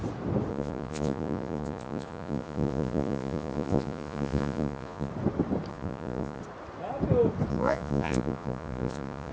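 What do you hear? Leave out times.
Wind gusting across the microphone, a rough, uneven noise that swells and eases, with a few faint clicks.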